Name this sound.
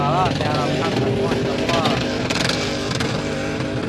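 car engine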